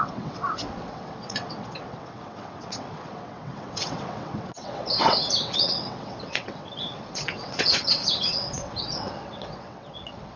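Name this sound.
bird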